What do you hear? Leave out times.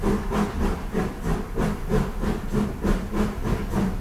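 Midland 4F 0-6-0 steam locomotive 43924 pulling away with its train.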